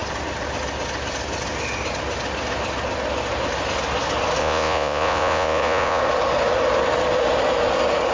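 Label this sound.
passenger train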